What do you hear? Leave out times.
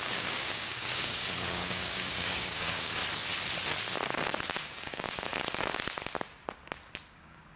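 Two Xplode Storm ground-spinner fireworks hissing loudly as they whirl on asphalt.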